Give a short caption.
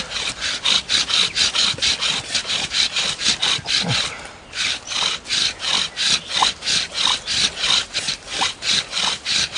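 Bow drill friction fire: a wooden spindle, spun by a shoestring bow, grinding into a soft-wood hearth board.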